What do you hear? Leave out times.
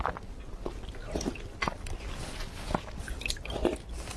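Close-miked eating sounds: slurping milk tea from a wooden spoon and chewing soft, sticky mouthfuls of tapioca pearls and glutinous rice balls, in short irregular bursts.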